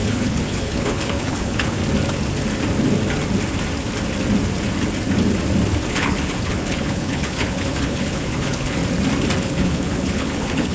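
Light rain: a faint, steady patter with scattered sharp drop ticks over a low hum.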